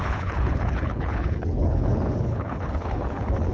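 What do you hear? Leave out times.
Wind buffeting the microphone over the steady rumble of a boat under way, with water churning and splashing at the stern.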